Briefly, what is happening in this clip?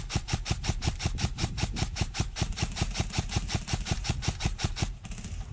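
Airsoft automatic rifle firing a long full-auto burst.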